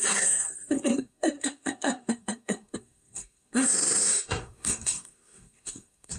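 A woman laughing quietly: a breathy burst, then a quick run of short chuckles, then a long laughing exhale about four seconds in.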